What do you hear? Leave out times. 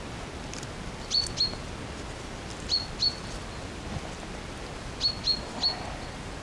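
A small songbird calling.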